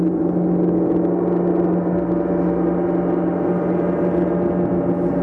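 Several large hanging gongs played continuously, ringing together in a loud, steady wash of many overlapping tones.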